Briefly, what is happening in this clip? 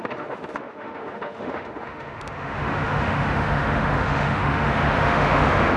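Ride noise on board a 1982 Ikarus 280.02 articulated bus filmed at an open window: wind on the microphone and road noise.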